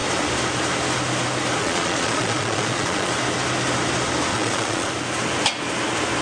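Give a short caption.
Sawmill machinery running steadily, a constant hum under a loud, even hiss, with a few scattered metallic knocks.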